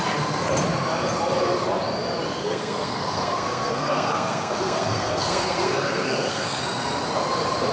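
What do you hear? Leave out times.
Several electric RC racing cars' motors whining together, their pitch rising and falling as they speed up and brake around the track.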